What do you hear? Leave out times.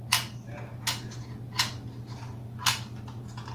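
Irregular sharp plastic clicks and taps from a plastic model railway passenger coach being handled and turned over in the hands, its bogies and body knocking against fingers. A steady low hum runs underneath.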